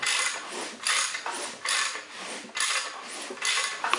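Hand ratchet worked in short back-and-forth strokes, about two a second, turning a small-block Chevy 350 over by hand so a valve opens and closes under its roller rocker.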